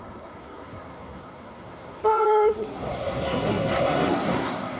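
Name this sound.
passenger train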